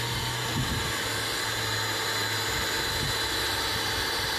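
Shop vac running steadily, sucking through its hose and wand as it is worked over car carpet.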